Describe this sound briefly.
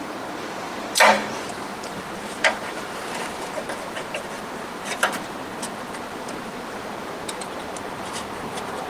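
Scattered sharp metal clicks and taps of hand tools prying at a stuck ABS wheel speed sensor in a Toyota Tacoma's front steering knuckle.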